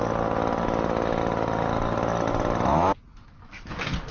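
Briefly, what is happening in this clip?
Leaf blower engine running steadily while blowing sand off pavers.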